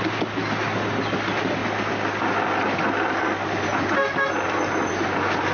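Ridable miniature railway train running along the track: a steady low hum and rumble with irregular wheel clicks on the rails, and a short horn toot about four seconds in.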